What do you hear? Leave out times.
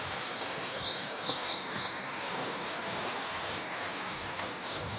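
Steady high-pitched drone of a summer insect chorus.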